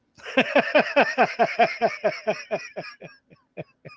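A man laughing heartily: a quick run of short "ha" bursts, each dropping in pitch, that starts about half a second in and trails off near the end.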